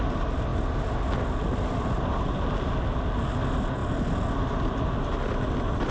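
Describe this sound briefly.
Steady rush of wind on the microphone mixed with the tyre and road noise of a road bicycle descending at speed.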